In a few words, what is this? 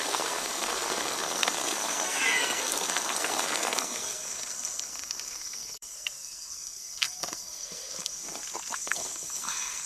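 cat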